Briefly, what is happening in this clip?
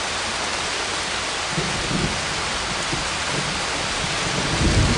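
Heavy thunderstorm: steady rain falling on pavement.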